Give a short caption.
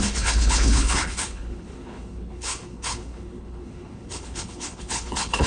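A lemon being zested on a grater: a rapid, even run of rasping strokes that stops and starts in several spells.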